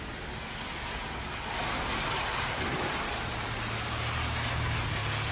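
Steady rain with traffic on a wet road. A vehicle's tyres hiss through the water in a swelling wash about one and a half seconds in, and a low vehicle rumble comes in a little past the middle.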